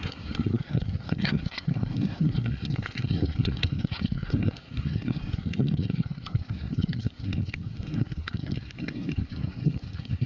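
Water noise heard through a submerged camera: uneven sloshing and gurgling surges, with frequent small clicks and knocks.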